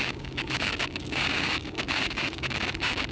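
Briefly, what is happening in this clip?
Wind buffeting the microphone of a camera on a bicycle coasting fast downhill.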